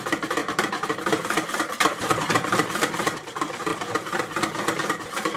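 Wire whisk beating thin blini batter in a mixing bowl, the wires clicking and tapping rapidly and steadily against the bowl as sunflower oil is whisked in.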